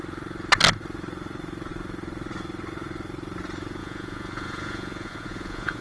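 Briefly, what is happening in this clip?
Small pit bike engine running at a fairly steady pitch while riding a trail.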